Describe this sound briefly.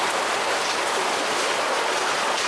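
Steady rain from a summer thunderstorm, falling and splashing on hard surfaces, with frequent small sharp drop impacts.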